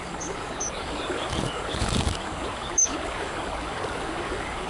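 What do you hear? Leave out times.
Riverside ambience: a steady hiss of flowing water with a few short, shrill bird calls, two of them standing out sharply, and some knocks.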